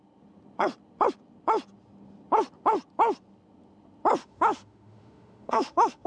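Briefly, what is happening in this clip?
A man barking like a dog in short, sharp barks, about sixteen in quick groups of two or three, imitating a dog to scare reindeer off the road. A faint low hum from the car runs underneath.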